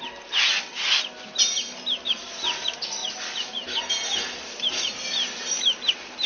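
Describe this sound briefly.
Several baby chicks peeping continuously, a dense stream of short, high, downward-sliding peeps, with occasional brief rustling noises mixed in.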